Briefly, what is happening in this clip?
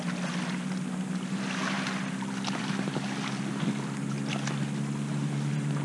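A distant engine droning steadily.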